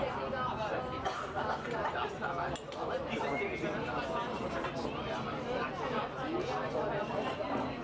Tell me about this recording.
Muddling ourselves through all the other guests, we finally could catch some places in this open-air-cafe. The we ordered our drinks in this warm summernight.